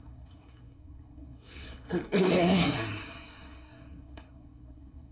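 A person draws a breath and lets out a loud, voiced sigh about two seconds in, fading away over about a second. A faint steady low hum sits underneath.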